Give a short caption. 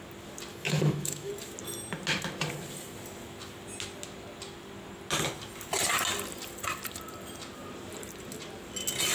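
A steel container clinking and knocking against a bowl as raw chicken pieces are tipped into the marinade: scattered, irregular clinks and knocks with quiet gaps between them.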